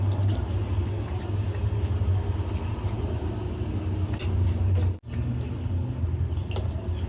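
Eating sounds: a steel fork clicking and scraping in macaroni on a steel plate, and chewing, over a steady low hum. The sound drops out briefly about five seconds in.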